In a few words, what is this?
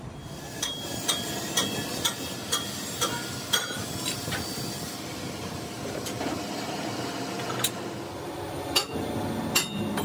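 hammer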